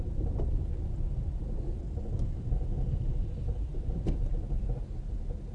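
Low, steady rumble of a car driving over a snowy street, picked up by a dash cam microphone inside the cabin, with two faint knocks about half a second in and again about three seconds later.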